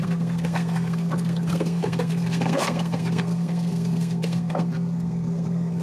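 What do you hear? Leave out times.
Dishes being washed by hand in a kitchen sink: scattered clinks and knocks of plates and a metal pot over a steady low hum.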